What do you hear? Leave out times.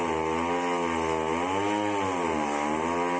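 Two-stroke chainsaw ripping lengthwise through a large merbau log, running loud and steady.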